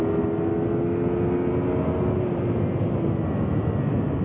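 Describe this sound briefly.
Yamaha R15 motorcycle's single-cylinder engine under way.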